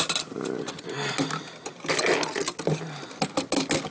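Steel Conibear 110 body-grip trap and its chain being handled: irregular sharp metallic clinks and rattles, several of them ringing briefly.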